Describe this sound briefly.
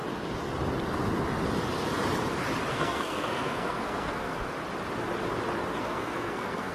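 Sea surf surging and washing over rocks.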